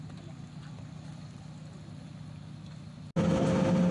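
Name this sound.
backhoe engine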